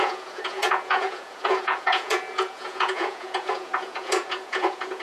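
Small Allen key turning a screw in the sheet-metal upper door of a 9-inch Mastercraft bandsaw as it is tightened: a run of irregular light metallic clicks and ticks, several a second.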